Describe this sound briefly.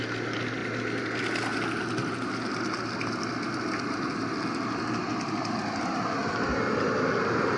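Electric regenerative (ring) air blower running steadily for pond aeration, a constant low hum with a rushing of air.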